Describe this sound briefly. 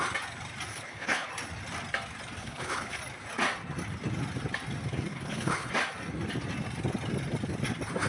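Pile-driving rig at work.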